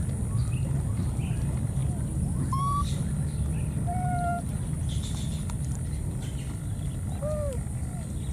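A few short squeaky calls from baby monkeys, each a brief rising-and-falling tone: one about two and a half seconds in, a held one about four seconds in, and a curved pair near the end. Under them runs a steady low rumble and a thin, constant high tone.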